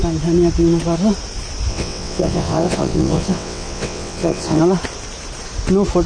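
Insects droning steadily and high-pitched in the woodland, with a man's voice making short wordless phrases, each about a second long, that hold one pitch and rise at the end, four times.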